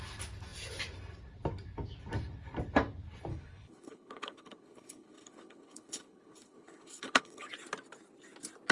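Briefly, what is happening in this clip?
Scattered light clicks and knocks from the wooden seat and cast-iron frame of a restored school desk being handled and folded.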